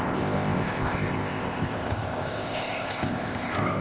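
Basketball bouncing on a gym floor as players run the court, with spectators' voices in the background.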